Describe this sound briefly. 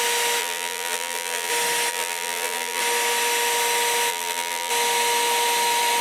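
Wood router on a CNC machine running steadily at high speed, its bit cutting a glued-up wood blank into a wheel pattern, with a steady whine over the cutting noise. The first part is a roughing pass with a worn bit.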